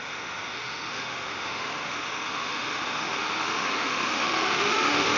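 Hyosung Comet GT250R motorcycle's V-twin engine running under way, mixed with wind rushing over the bike-mounted microphone. It grows louder and rises in pitch over the last few seconds as the bike speeds up.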